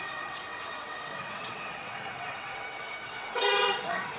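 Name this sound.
vehicle horn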